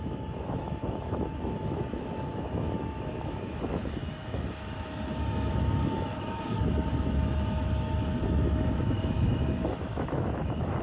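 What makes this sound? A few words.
vehicle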